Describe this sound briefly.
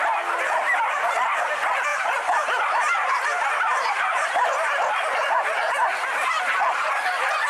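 A pack of hunting dogs barking and yelping together in a dense, unbroken chorus.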